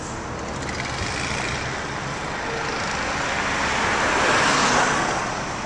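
Car road and engine noise heard from inside the cabin, with a steady low engine hum under the tyre and wind noise. The noise swells to its loudest about four and a half seconds in, then eases back.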